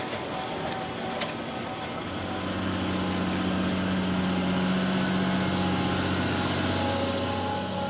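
Large farm tractor's engine running steadily as it pulls a subsoiler through the soil. It grows louder about two seconds in, then eases off near the end.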